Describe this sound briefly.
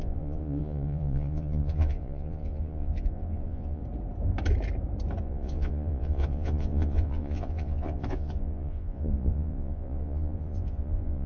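Road and engine noise inside a moving car's cabin: a steady low rumble, with scattered light clicks and rattles throughout.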